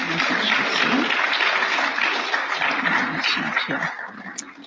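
Audience applauding, steady at first and dying away about three and a half to four and a half seconds in.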